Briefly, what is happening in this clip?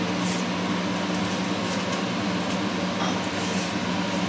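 Steady mechanical hum.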